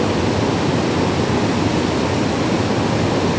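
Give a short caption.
Steady rush of water tumbling over a small cascade on Havasu Creek.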